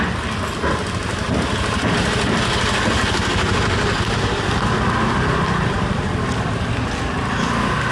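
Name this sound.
vehicle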